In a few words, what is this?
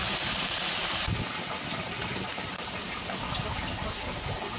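liquid pouring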